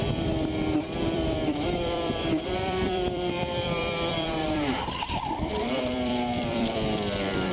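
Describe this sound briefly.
Kawasaki two-stroke motorcycle engine at full throttle, heard from onboard with wind noise.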